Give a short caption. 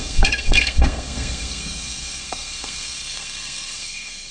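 Air impact wrench rattling off the brake chamber mounting nuts in short bursts, with metallic clanks between, over a steady hiss of air.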